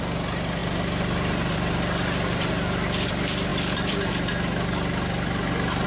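An engine idling steadily with a low hum, over an even wash of noise, with a few faint clicks in the middle.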